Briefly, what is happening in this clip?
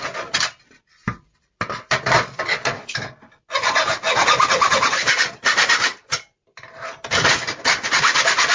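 Hacksaw cutting through thin sheet-steel cable trunking with rapid, rasping back-and-forth strokes.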